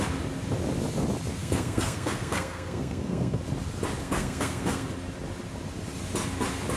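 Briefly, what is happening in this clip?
Freight train of coal hopper cars rolling past.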